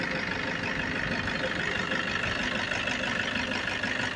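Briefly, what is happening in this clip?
2011 Toyota Hilux D-4D diesel engine idling steadily, heard close up in the open engine bay.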